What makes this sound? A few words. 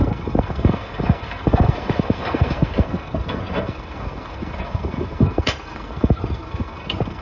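construction machinery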